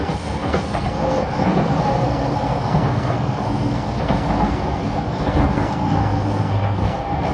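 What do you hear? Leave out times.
Electric train running on rails: a loud, steady rumble with wheel and rail noise.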